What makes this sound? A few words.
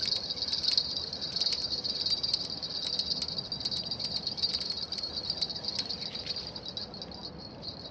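cricket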